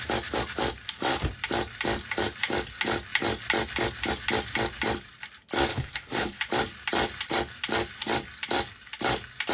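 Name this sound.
pull starter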